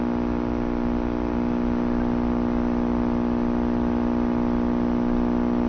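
Lafayette HA-63 communication receiver's speaker giving out a steady hum with a buzzy stack of overtones while the set runs on reduced voltage from a variac: the sign of failed electrolytic filter capacitors.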